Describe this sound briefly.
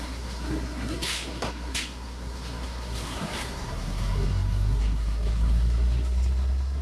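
Van Hool AGG300 double-articulated bus heard from inside the cabin.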